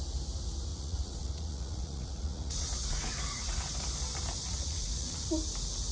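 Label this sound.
insects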